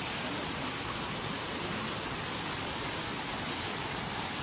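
Steady rushing of a waterfall, an even hiss of falling water that holds the same level throughout.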